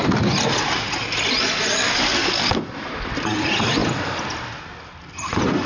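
R/C monster truck driving on a concrete floor: motor and drivetrain whine and tyre scrub swell and fade with the throttle. There are a few sharp knocks as it bangs over the ramps.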